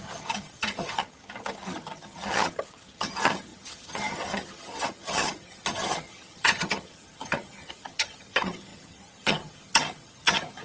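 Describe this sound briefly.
Steel rake and poker working ash and clinker out of a narrow-gauge steam locomotive's ash pan: rough scraping through cinders and irregular sharp metallic clinks and knocks of the rod against the ash-pan door and frame.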